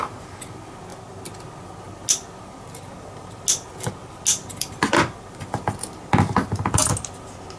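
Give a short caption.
Scattered light clicks and taps of a metal right-angle pick tool against a small cam lever with a red grip as it is handled.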